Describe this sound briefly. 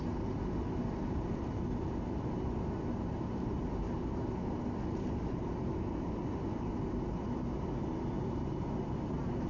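Steady cabin noise of a Boeing 737-900ER taxiing, heard from inside near the wing.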